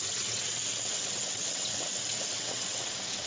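Hot cooking oil sizzling steadily in a deep pot, easing slightly toward the end.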